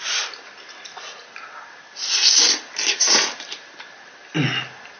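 Close-up sounds of a person eating baked spaghetti: noodles slurped off a fork and chewed with the mouth near the microphone, in short separate bursts, the loudest slurp about two seconds in.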